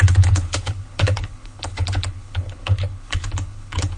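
Computer keyboard typing: a quick, uneven run of key clicks as code is copied and pasted.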